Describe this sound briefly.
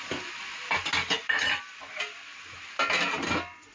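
Mixed vegetables sizzling in a kadhai as a steel spatula stirs them, with several sharp metal clinks and scrapes against the pan.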